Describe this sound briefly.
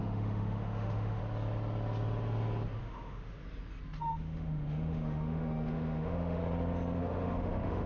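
An engine running with a steady low hum.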